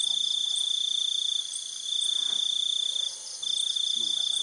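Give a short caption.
Night insects.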